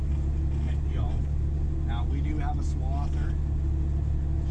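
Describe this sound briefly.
Tractor engine running steadily while pulling a hay rake, heard from inside the cab as a deep, even drone.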